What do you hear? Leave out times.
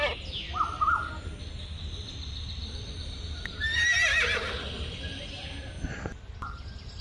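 Farm ambience.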